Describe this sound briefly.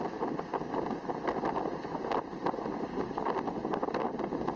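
Strong wind buffeting the microphone.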